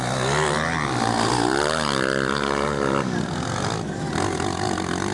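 230 cc motocross bike engines revving hard and easing off over and over, the pitch swelling up and falling back about once a second, then running lower and steadier in the second half.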